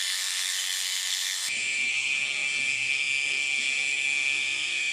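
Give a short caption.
Electric tattoo machine buzzing steadily, a loud electric hum.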